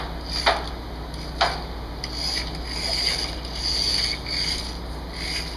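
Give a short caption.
A barred owl's talons and beak scraping and rubbing at a caught remote-controlled toy mouse on newspaper, with a few sharp clicks.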